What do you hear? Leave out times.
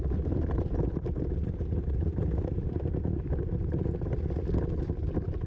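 A bike rattling and jolting over a very bumpy gravel track, with many small irregular knocks over a steady low rumble of wind buffeting the microphone.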